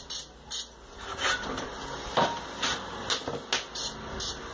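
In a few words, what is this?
aerosol spray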